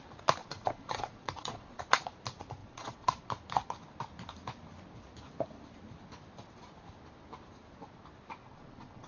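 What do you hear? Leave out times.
A single horse walking, its hooves striking the ground in a steady walking rhythm.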